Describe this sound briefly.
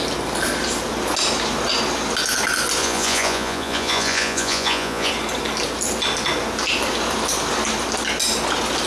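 Eating sounds from someone eating with his hands: irregular short clicks, smacks and small taps, scattered through, over a faint steady room background.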